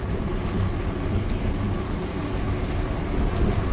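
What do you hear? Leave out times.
Steady low rumble of a bicycle ride over sidewalk paving: wind on the action camera's microphone mixed with tyre and frame vibration.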